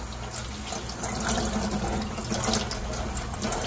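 Kitchen faucet running steadily, its stream poured through bark potting mix in a plastic orchid pot and draining out of the bottom into a stainless steel sink: the mix is being saturated.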